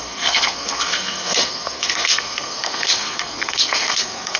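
Insects drone at a steady high pitch. From about one and a half seconds in, a scatter of short, sharp splashes and flicks comes from a hooked snakeskin gourami struggling at the surface as it is pulled from the water.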